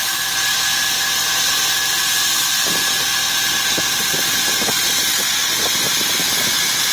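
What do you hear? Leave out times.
Fibre-optic cable blowing machine running as it blows cable into a duct: a steady loud hiss of compressed air with a constant high whine from its drive.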